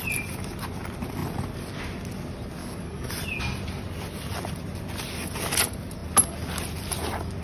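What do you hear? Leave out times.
Hands handling a fabric knife bag on plastic wrap: rustling, a few sharp clicks, and its zip being pulled open.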